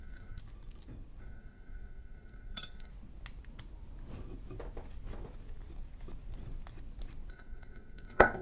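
Small Phillips screwdriver backing two screws out of the back of a mortise lock cylinder: scattered faint scratchy clicks of the bit and metal parts, with one sharper metal clink about eight seconds in.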